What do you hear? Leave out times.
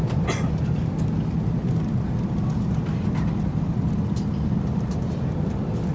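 Steady low rumble of airliner cabin noise inside an Airbus A350-900, with a few faint clicks.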